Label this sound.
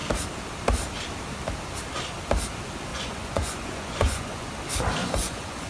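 computer mouse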